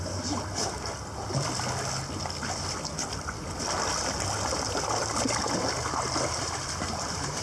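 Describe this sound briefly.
Shallow pool water splashing and sloshing as a small Scottish terrier wades and plays with a ball.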